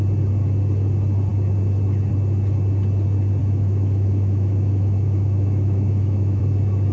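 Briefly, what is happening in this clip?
Airliner cabin noise in flight: a loud, steady drone with a strong low hum over a rumbling hiss, unchanging throughout.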